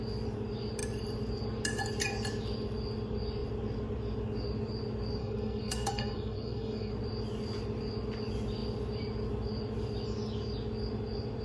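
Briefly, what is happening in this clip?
A metal fork fluffing couscous in a glass bowl, giving a few faint clinks and ticks against the glass. Under it run a steady low hum and a faint high chirping pulse that repeats evenly throughout.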